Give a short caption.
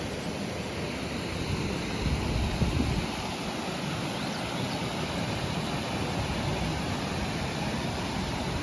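Water rushing steadily over a small man-made dam, a dense even roar that slowly grows louder.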